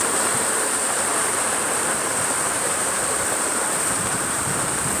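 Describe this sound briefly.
Concrete boom pump truck running steadily, pumping concrete through the boom's end hose into wall forms.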